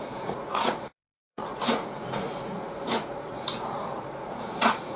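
A man eating a beef bowl with chopsticks from a plastic takeaway bowl: chewing, with five or so sharp clicks and knocks spread through, and a short dropout of all sound just after a second in.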